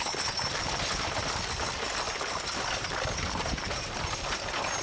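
A team of horses pulling a wooden stagecoach at a walk on a dirt road: a dense run of hoof clip-clops with knocks and rattles from the coach's spoked wheels rolling over the ground.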